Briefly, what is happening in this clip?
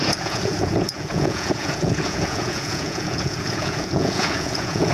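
Wind blowing on the microphone of a small sailing dinghy under way in choppy sea, with water rushing and splashing along the hull. The noise is continuous and swells and dips unevenly.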